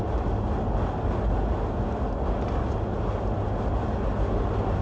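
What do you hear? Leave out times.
Steady in-cabin road noise of a vehicle driving at highway speed on a wet, snowy road: a constant low rumble of tyres and engine with a steady low hum underneath.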